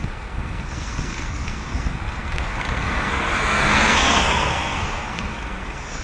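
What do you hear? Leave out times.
Wind buffeting the microphone of a camera moving along a road, a steady heavy rumble.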